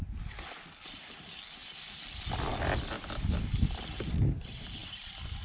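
Fishing reel being reeled in, a fast run of fine ratcheting clicks, with a few low thumps from the kayak partway through.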